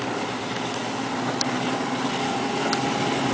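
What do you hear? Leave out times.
Wellcraft Scarab 35 sport-fishing boat running at speed on outboard power.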